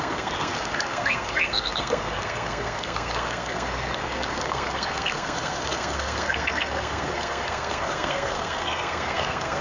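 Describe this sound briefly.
Forest ambience.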